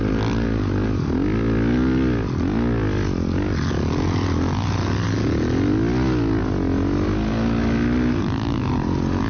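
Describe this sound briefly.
Off-road vehicle engines revving hard, the pitch rising and falling as they accelerate and shift.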